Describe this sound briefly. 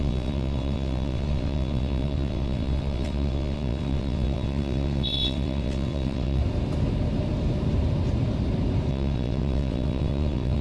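Steady low road and engine rumble heard inside the cabin of a Mercedes-Benz E320 (W210) driving through city traffic.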